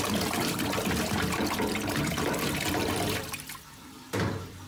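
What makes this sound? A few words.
draining water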